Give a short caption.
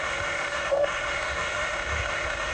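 Huina RC excavator running: its electric motors give a steady whine as the boom and bucket move.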